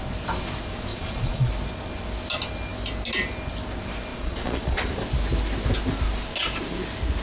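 A French bulldog moving about on the floor at a sliding door: a handful of short, sharp clicks and taps over a low, steady rumble.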